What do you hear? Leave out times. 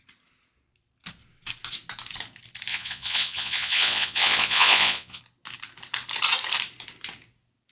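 A trading-card pack wrapper being torn open and crinkled by hand.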